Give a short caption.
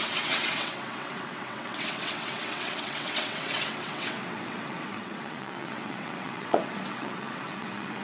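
Kitchen knife chopping on a cutting board.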